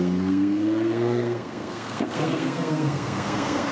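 Lamborghini Huracán Spyder's naturally aspirated V10 accelerating, its note rising for about a second and a half before the revs drop off. After a short break it carries on at lower revs.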